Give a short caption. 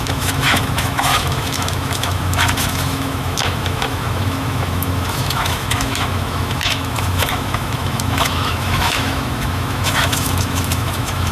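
Hands wiggling and prying the plastic front faceplate of an Oculus Quest 1 headset: irregular plastic clicks, creaks and scrapes.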